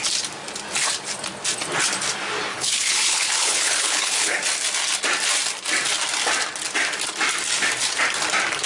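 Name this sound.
paper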